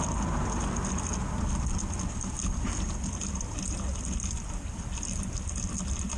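Used engine oil pouring in a steady stream from the drain hole of a Jeep 3.0 CRD diesel's oil pan and running down a plastic chute.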